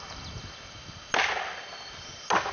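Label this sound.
axe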